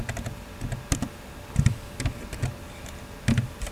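Computer keyboard being typed on: a run of separate keystrokes, a few a second at an uneven pace.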